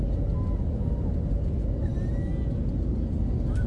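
Airliner cabin noise: a steady low rumble with a faint steady hum running through it.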